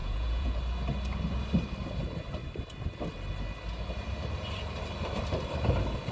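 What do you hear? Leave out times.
Heavy diesel dump truck engines running and revving, rising and falling in pitch as the loaded trucks drive and manoeuvre.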